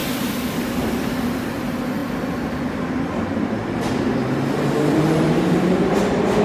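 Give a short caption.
Metro train standing at an underground platform with a steady hum.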